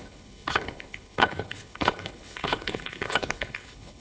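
Snooker cue rapidly striking a row of red balls one after another into a wicker basket: a quick, uneven string of sharp clicks and knocks, about a dozen over three and a half seconds.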